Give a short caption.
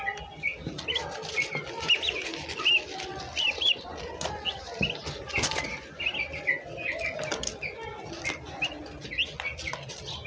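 Several turkey poults peeping constantly in short, high chirps, with occasional wing flutters and scuffling among them.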